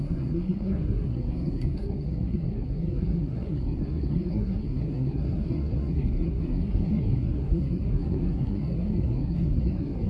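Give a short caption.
Airbus A321 cabin noise on the ground: a steady low rumble from the running jet engines, with a constant hum and a faint, even high whine over it.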